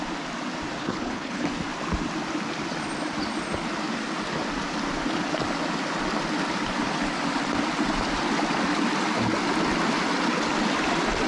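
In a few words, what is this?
stream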